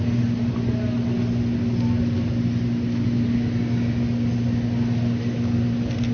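Steady low hum, with faint background noise.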